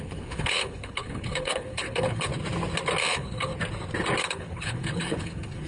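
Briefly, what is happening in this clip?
Irregular clicks, knocks and rustling as a person climbs through a race car's cockpit, bumping the car's frame and interior close to the microphone.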